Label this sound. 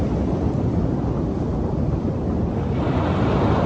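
ocean waves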